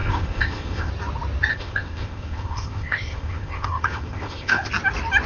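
A flock of domestic turkeys calling, with many short calls scattered irregularly and overlapping.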